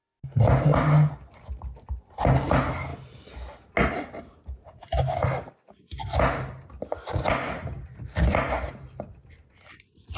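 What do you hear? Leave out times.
Chef's knife slicing a red bell pepper on a wooden cutting board.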